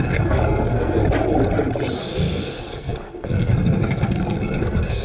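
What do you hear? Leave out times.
Scuba diver breathing through a regulator, heard underwater.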